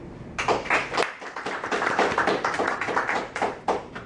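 A small group of people applauding by clapping their hands, starting about half a second in, with many quick, uneven claps.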